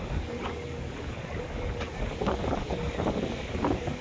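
Wind rumbling on the microphone over the steady low hum of a farm tractor's engine.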